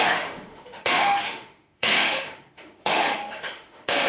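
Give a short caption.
Sheet steel for a helmet skull being hammered over a steel stake.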